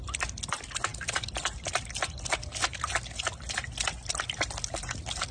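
A cat's paw slapping the water in a tub over and over, making quick, sharp splashes about five times a second.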